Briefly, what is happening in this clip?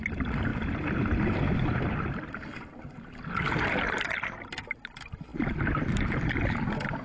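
A diver's breathing heard underwater.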